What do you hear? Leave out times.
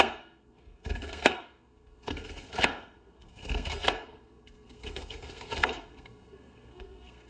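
Kitchen knife dicing a red onion on a cutting board.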